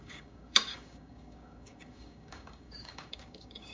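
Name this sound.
fork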